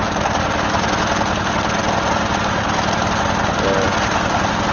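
Stationary single-cylinder diesel engine running steadily under load, driving a belt-driven flywheel chaff cutter as green fodder stalks are fed in and chopped.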